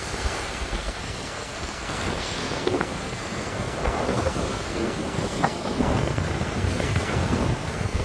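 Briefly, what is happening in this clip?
Wind buffeting the microphone over small sea waves washing against rocks and sand.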